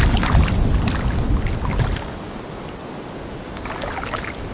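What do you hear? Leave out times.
Lake water splashing and sloshing as a hooked grayling thrashes at the surface and is brought into a landing net.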